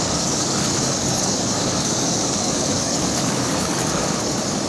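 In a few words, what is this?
insects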